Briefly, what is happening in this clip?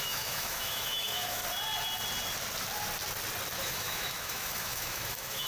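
Steady hiss of heavy rain and floodwater running over a flooded road, with a few short high-pitched beeps now and then.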